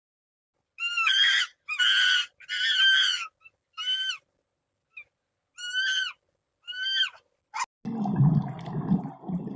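Six short, high-pitched animal calls, each rising then levelling off, the first three longest and closest together. A low rumbling noise starts about seven and a half seconds in.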